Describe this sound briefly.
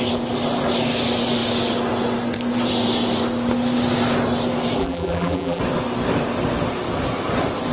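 Vacuum cleaner running steadily with a motor hum and a high whine, its crevice tool sucking up small plastic bits, beads and debris off carpet.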